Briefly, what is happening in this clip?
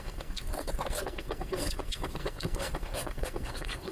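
Mouth-eating sounds: chewing and crunching of crisp bamboo shoots, many small clicks and crunches that come in denser bursts with each new mouthful.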